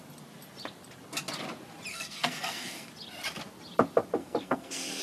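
A hand knocking on a front door: a quick run of about five knocks a little past three and a half seconds in, the loudest thing heard. Fainter scuffs and taps come before it.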